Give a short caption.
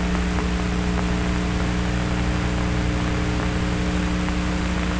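Steady electrical mains hum with hiss on an old recording's soundtrack.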